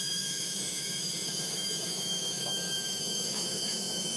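Electric hydraulic pump motor of a Sea-Legs pontoon lift running steadily with a high whine over a low hum.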